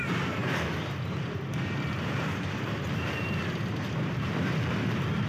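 Passenger train rolling slowly across a river bridge at about 20 km/h, heard from inside a closed coach: a loud, steady low rumble of wheels on the rails.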